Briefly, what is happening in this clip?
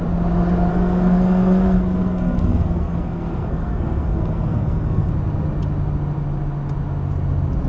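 Honda Civic Type R FK8's turbocharged 2.0-litre four-cylinder engine, heard from inside the cabin on track. Its pitch falls and rises and jumps in steps as gears change while the car slows through corners, over a steady road rumble.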